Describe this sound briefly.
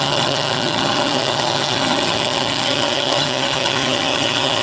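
CNC wood-turning lathe running and cutting a spinning wooden blank: a loud, steady machine whir with cutting noise.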